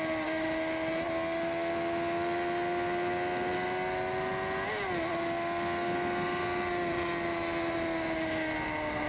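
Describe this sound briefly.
Honda CBR600RR inline-four engine running at high revs under way, heard from a camera on the bike. The pitch drifts slowly up and down through the bends.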